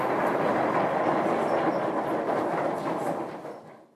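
Audience applauding steadily after a lecture, the applause fading out near the end.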